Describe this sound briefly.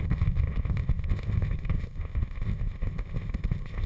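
Handlebar-mounted GoPro Hero2 on a full-suspension Orange 5 Pro mountain bike riding fast over rocky gravel singletrack: a loud, constant low rumble of wind and vibration on the camera, with dense rattling and clatter from the tyres and bike over the stones.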